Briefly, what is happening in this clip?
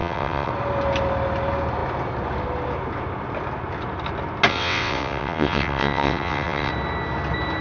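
Semi truck's diesel engine running at a low idle.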